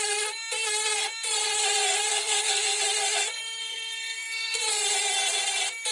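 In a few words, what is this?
rotary tool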